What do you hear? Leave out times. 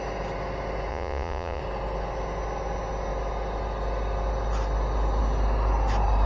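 Steady whine of a camera drone's electric motors and propellers, several tones held together.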